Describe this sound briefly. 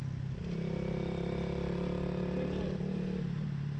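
Motorcycle engine running steadily while riding at road speed.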